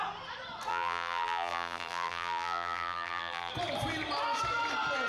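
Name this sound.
people shouting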